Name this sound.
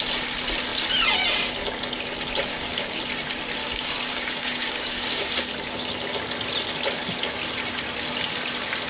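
running water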